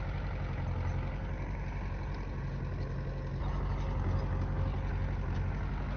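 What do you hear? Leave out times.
Heavy diesel engine of earthmoving machinery running steadily.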